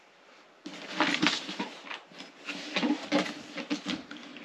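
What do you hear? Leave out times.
Hands handling a cardboard kit box, turning it over and sliding it on the table.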